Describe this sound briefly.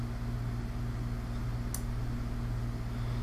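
A handful of faint, spaced-out computer mouse clicks as sliders are adjusted, over a steady low hum.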